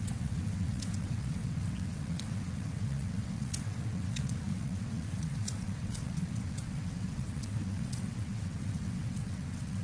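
Rain-and-fireplace ambience: a steady, low rumble of rain with sharp, irregular crackles and pops from a wood fire scattered through it.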